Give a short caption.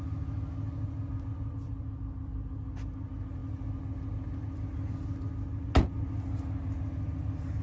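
Chrysler 300S engine idling steadily, heard at the rear by the exhaust.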